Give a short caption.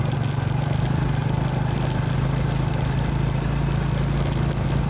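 Small motorcycle engine running steadily while riding a dirt rice-field path, as used by the ojek sawah that haul harvested rice.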